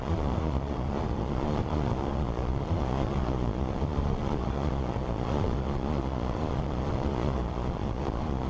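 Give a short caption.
Steady, loud wind rush buffeting the microphone of a SkyWalker FPV plane's onboard camera in flight.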